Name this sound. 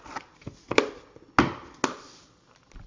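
card packaging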